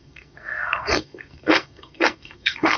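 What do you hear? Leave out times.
Close-up eating sounds of a person eating soupy kimchi sujebi from a wooden spoon: about five wet slurps of broth and dough pieces, with chewing and short sharp clicks between them.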